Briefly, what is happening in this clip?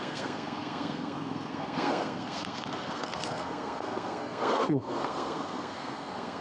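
Steady road traffic noise.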